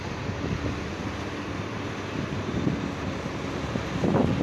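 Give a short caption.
Dump truck engine running steadily.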